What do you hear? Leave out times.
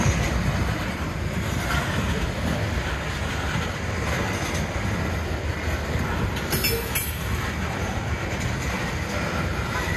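Norfolk Southern train rolling past a grade crossing: a steady low rumble of cars and wheels, with clickety-clack over the rail joints and a little wheel squeal.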